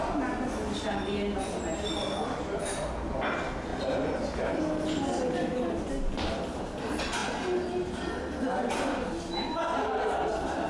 cologne, aachenerstrasse, cafe schmitz - sunday afternoon
cafe ambience sunday afternoon.
(quiche, red wine, espresso, cheesecake)
10 October 2010